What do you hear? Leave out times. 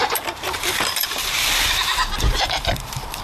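Farm animals calling: a quick run of low clucks early on.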